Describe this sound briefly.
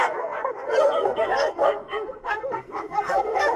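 A large pack of dogs barking all at once in a dense, overlapping chorus.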